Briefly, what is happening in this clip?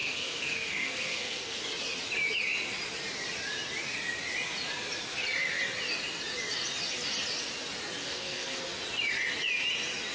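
Birds calling and chirping over a steady background hiss.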